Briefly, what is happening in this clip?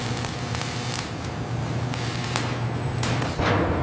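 Robotic arc welding: a dense, steady crackle and sizzle of the welding arc over a low steady machine hum.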